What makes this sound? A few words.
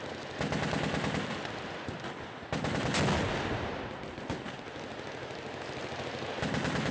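machine gun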